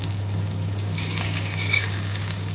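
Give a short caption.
Surmai (kingfish) steaks sizzling in oil on a hot tawa, with a steel spatula scraping the pan as the pieces are lifted off.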